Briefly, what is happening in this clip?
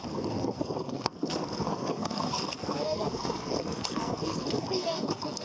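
Wind buffeting the microphone and choppy water washing against a kayak's hull as it is paddled, a steady rush throughout.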